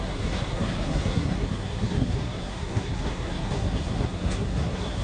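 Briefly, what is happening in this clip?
ICF passenger coach running over rail joints and crossover points, heard from its open doorway: a steady low rumble of wheels on track broken by frequent irregular sharp clicks and clatters as the wheels cross the points, with a faint steady high whine.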